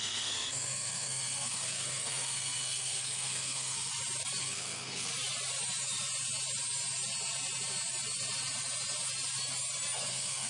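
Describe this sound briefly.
Large wood lathe running while a turning tool cuts into spinning red incense wood: a steady hissing scrape with a thin whistle over a low motor hum.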